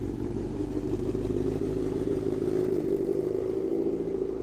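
A motor vehicle's engine running close by, its note rising slightly and getting a little louder about three seconds in, then dipping back.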